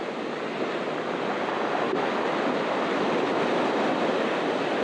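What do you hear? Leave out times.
Ocean surf washing onto a beach.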